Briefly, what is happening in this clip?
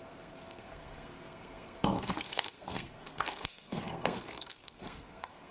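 Slime being stretched and pressed by hand, giving sticky pops and crackles.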